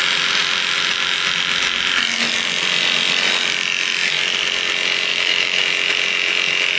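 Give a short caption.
Electric dog-grooming clippers running steadily as the blade cuts through a dog's coat.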